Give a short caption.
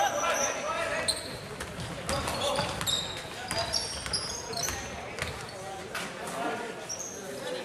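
A basketball dribbled and bouncing on a gym's hardwood floor during play, mixed with players' and spectators' voices in the echoing hall.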